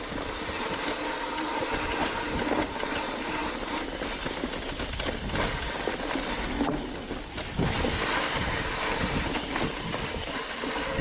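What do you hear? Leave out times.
Mountain bike coasting down a dirt singletrack: the rear freehub's steady buzzing whir, with rattles and knocks as the bike runs over bumps and roots, and low wind rumble on the microphone.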